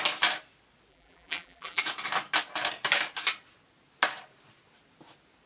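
Metal needles of a double-bed knitting machine clicking as stitches are transferred with a hand transfer tool (decker) and needles are pushed along the needle bed for crown decreases: quick runs of light metallic clicks, a pause about half a second in, another run of clicks, then one sharp single click a little past three and a half seconds in.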